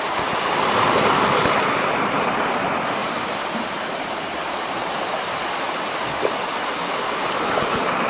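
Steady rush of moving water: a small waterfall splashing down a rock cliff into the sea, mixed with ocean surf, swelling slightly about half a second in.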